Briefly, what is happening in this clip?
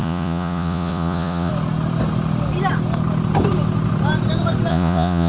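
Vehicle engine idling steadily under indistinct background voices.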